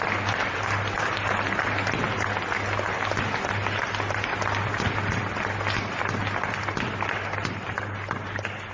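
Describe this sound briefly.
A large hall audience applauding.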